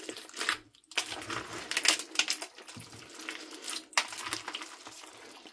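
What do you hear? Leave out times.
Hands squishing and kneading a big mass of mixed slime studded with plastic beads: wet squelches with many sharp crackling clicks and pops, in uneven bursts with a few brief pauses.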